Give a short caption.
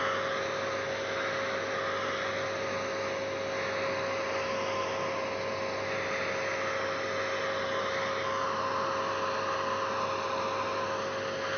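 Vacuum cleaner running steadily with a constant whine, its narrow nozzle drawn over a cat's fur; the rushing air keeps shifting in pitch as the nozzle is pressed into and lifted off the coat.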